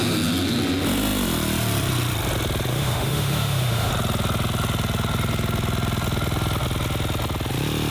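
Yamaha motocross bike engine running, revving up and down in short blips, then holding a steady note, and revving again near the end.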